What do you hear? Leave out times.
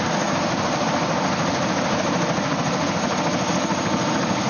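Helicopter running steadily on the pad, heard from its cabin at the open door: a loud, even rushing of engine and rotor with a constant high whine over it.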